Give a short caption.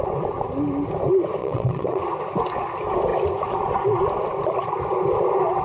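Pool water churned by a swimmer, heard by a microphone underwater: muffled, continuous gurgling and bubbling.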